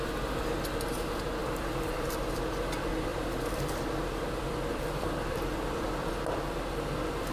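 A steady kitchen hum with a faint hiss. A few light clicks come near the start and one sharp click about six seconds in.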